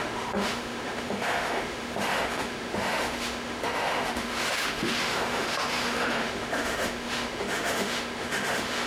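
Graphite pencil scratching on drawing paper in a series of short strokes, with a sharp tap about half a second in.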